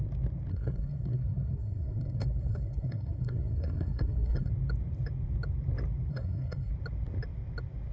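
Car interior: steady low road and engine rumble while driving, with a turn signal ticking evenly at about two and a half ticks a second from about a second in.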